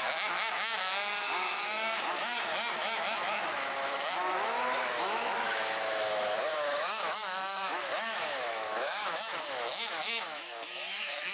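Engines of large-scale radio-controlled buggies revving up and down as they are driven, more than one at once, the pitch swooping repeatedly. Near the end one engine settles into a steadier, slowly rising note.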